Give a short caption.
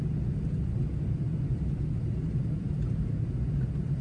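Steady low cabin rumble of an Airbus A380-800 in flight, the even drone of engines and airflow heard from inside the passenger cabin.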